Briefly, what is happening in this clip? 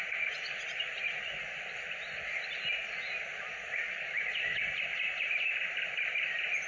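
Nightingale singing.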